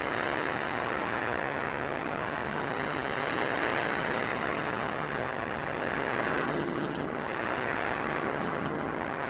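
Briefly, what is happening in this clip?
Air rushing over an RC sailplane's onboard camera microphone in flight, a steady loud rush that swells and eases with airspeed.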